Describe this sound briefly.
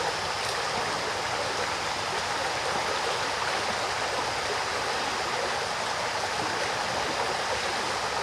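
Steady, even rushing noise with a faint, steady high tone over it.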